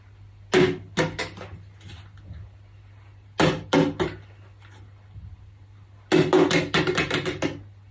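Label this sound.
water bottle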